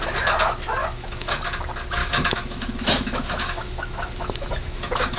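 Skinny pigs (hairless guinea pigs) making soft, low purring sounds in two short bursts, about two seconds in and near the end. Faint clicks and rustles run under them throughout.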